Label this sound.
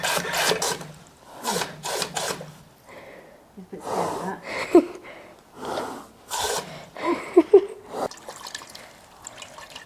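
automatic water drinker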